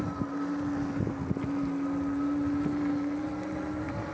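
Geared rear hub motor of a RadRunner electric bike whining steadily under power on pavement, over the low rumble of wind on the microphone and tyres on the road. About four seconds in, the whine shifts to a higher pitch.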